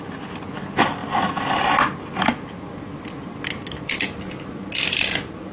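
Utility knife blade cutting into a cardboard oil filter box: a scraping slice about half a second in that ends in a sharp snap, a few separate clicks, and a second short slice near the end.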